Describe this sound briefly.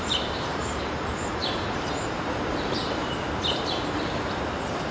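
Outdoor ambience: small birds chirping over a steady low background noise.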